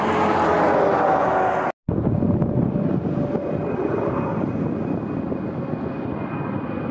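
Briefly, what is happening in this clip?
Narrow-body jet airliner engines going by, a dense roar with a high whine that slowly falls in pitch as the plane passes.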